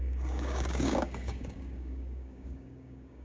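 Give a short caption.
Toy die-cast cars being handled: two light clicks.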